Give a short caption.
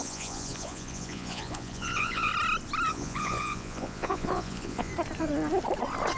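Chickens and Muscovy ducks feeding and calling softly.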